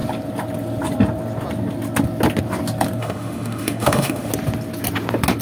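Irregular knocks and slaps of skipjack tuna being handled and tossed onto the catch in wooden boats, with a faint steady hum underneath.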